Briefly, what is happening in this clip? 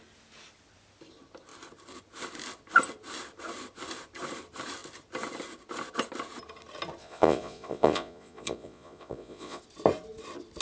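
Metal clicking and scraping as a screwdriver turns screws and the metal parts of a Beatrice No.33 paraffin stove are fitted together.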